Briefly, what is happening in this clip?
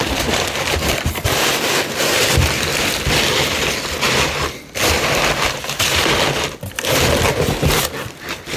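Crumpled brown packing paper crinkling and rustling as it is pulled out of a cardboard box.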